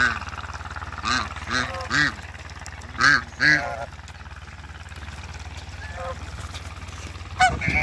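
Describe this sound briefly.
African geese honking.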